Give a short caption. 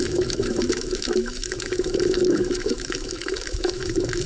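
Underwater sound picked up by a camera held beneath the surface over a coral reef.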